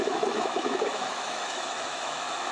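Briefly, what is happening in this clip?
Underwater noise picked up through a camera housing.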